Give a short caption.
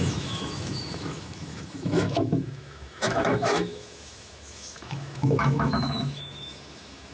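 American bison grunting.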